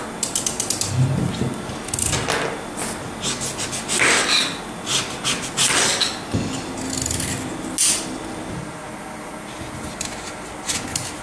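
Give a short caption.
A small kitchen knife pares the hard rind off a slice of pumpkin in irregular crunching, scraping cuts, with a few sharp clicks among them.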